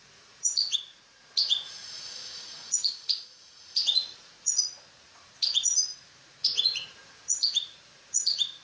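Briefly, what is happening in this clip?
Caged songbird calling.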